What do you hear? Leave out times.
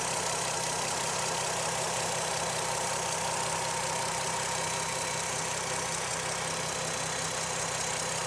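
Car engine idling steadily after a repair, heard close up in the open engine bay, with a faint steady whine running through it.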